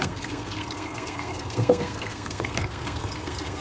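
Engine coolant trickling and dripping out of a disconnected heater hose and its fitting as the truck's cooling system drains.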